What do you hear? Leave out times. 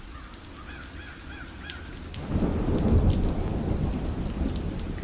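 Steady rain falling.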